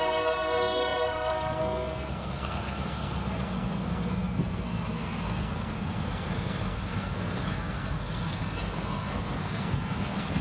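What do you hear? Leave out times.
Union Pacific EMD GP38 diesel locomotives sounding a many-note air horn chord.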